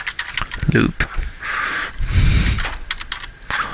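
Computer keyboard typing: a scatter of sharp key clicks as a short word is typed.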